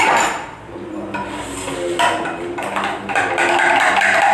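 A spoon clinking and scraping against a glass bowl while stirring melted chocolate. There are a few sharp clicks at the start, then a run of quick clicks in the last second and a half.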